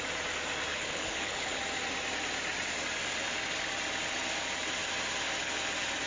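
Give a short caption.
Band sawmill running, its blade ripping lengthwise through a large, very hard acacia log: a steady, dense machine noise.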